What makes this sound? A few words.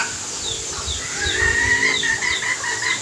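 rooster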